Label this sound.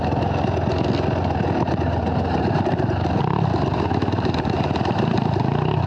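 dirt bike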